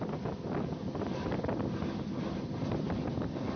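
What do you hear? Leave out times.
Wind rushing past the open door of a moving train and buffeting the microphone, over the steady running noise of the carriage on the rails.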